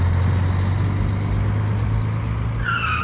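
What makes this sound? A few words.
truck engine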